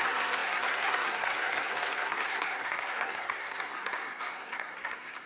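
Audience applause, loud at first and dying away steadily, thinning to a few scattered claps near the end.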